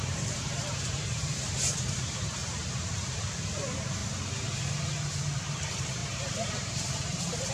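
Steady low rumble and hiss of outdoor background noise, with faint distant voices now and then.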